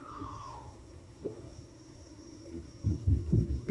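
A man taking a sip from a glass of beer. It is near silent at first, then about three seconds in come a few soft, low swallowing and breathing sounds.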